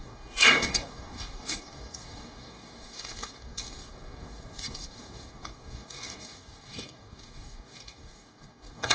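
Steel cooking grate set down onto a small charcoal kettle grill with a ringing metal clank about half a second in, then faint clicks and scrapes as the burning coals are poked through the grate, and a second metal clank near the end.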